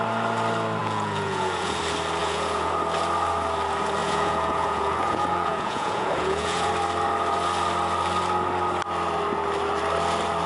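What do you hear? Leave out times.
Outboard motor of an inflatable boat running, its pitch rising and falling repeatedly as the throttle is worked.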